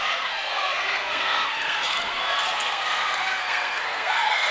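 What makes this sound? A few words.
crowd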